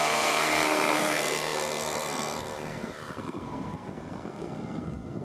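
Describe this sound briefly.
Radio-controlled model airplane's engine and propeller at full throttle on the take-off run, rising in pitch.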